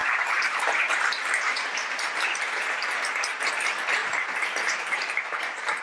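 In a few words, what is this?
audience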